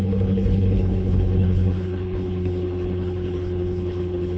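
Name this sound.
car engine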